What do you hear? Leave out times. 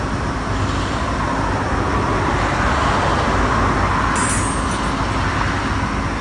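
Steady road traffic noise.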